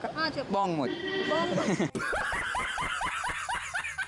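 Talking, then from about halfway a group of teenage boys laughing in quick, repeated bursts.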